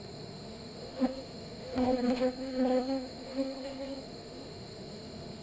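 Honeybees buzzing close past the microphone in several short passes, one about half a second in and a run of them from about one and a half to three and a half seconds in, each a steady-pitched drone that swells and fades.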